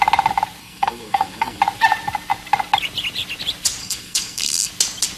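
Birds calling in short, repeated chirps, over scattered scrapes and knocks of hands digging in dry, sandy earth.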